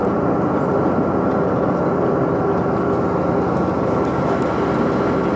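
Steady engine drone with a constant high hum on top, unchanging in level or pitch.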